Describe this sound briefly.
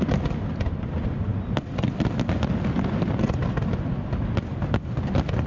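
Aerial fireworks in a dense, continuous barrage: shell bursts and crackles overlap one another with no pause.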